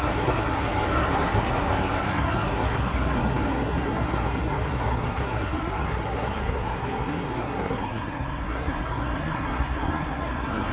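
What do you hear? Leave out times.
Steady diesel engine noise of an idling semi truck, a dense even rumble with a faint steady whine over it.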